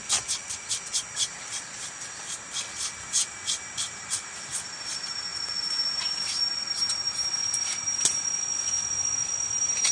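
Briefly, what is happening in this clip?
Wood fire crackling under a pig carcass being singed to burn off its bristles.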